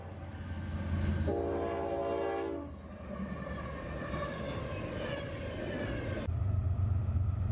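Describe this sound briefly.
Diesel freight locomotive horn sounding a long, a short and a long blast.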